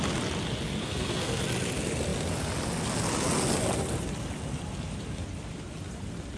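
City street traffic: a vehicle passing close by, its noise swelling to a peak about three and a half seconds in and then fading.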